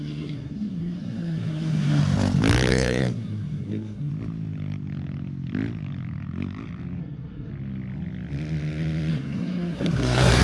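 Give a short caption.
Off-road race dirt bikes going past at speed, engines revving hard and swinging up and down in pitch as each one approaches and passes.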